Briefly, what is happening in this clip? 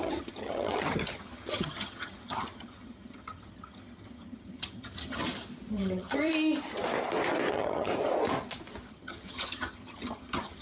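Velcro tabs on a travel-crib mattress being pulled through the crib's bottom fabric and pressed shut.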